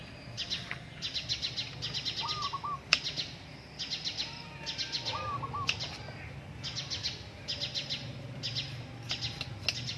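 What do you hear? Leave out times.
Birds chirping and trilling rapidly and high.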